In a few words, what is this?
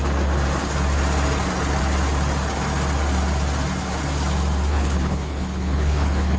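aircraft engine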